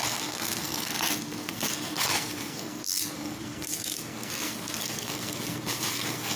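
Black plastic packaging being handled and crumpled by hand, rustling and crinkling irregularly with a few sharper crackles.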